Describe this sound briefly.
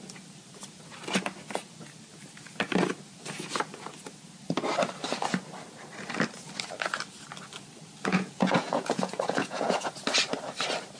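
Packaging being handled.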